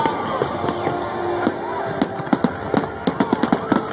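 Fireworks display bursting over the sea: sharp bangs and crackling reports, few for the first second and a half and then coming thick and fast.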